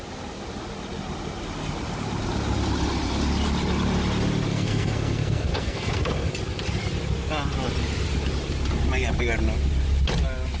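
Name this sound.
car engine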